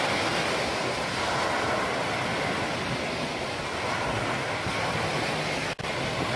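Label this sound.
ocean waves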